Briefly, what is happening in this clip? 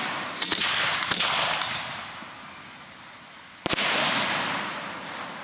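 Aerial fireworks going off in a display.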